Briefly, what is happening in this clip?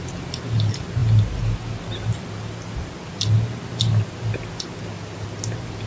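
Cats licking and grooming: small wet clicks and smacks of tongues on fur, scattered irregularly, over a low pulsing hum.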